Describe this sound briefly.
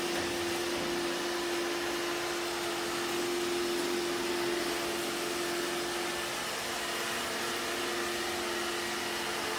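iRobot Roomba e5 robot vacuum running on a wooden floor: a steady whir of its vacuum motor and brushes with a steady hum, broken by a few brief soft knocks.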